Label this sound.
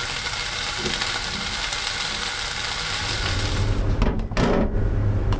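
frying food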